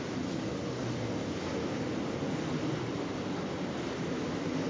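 A field of dirt late model race cars running on the track, a steady blend of many V8 engines.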